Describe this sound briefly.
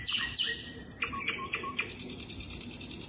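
Several birds chirping and calling, with many quick repeated chirps and fast trills, over a steady high-pitched tone.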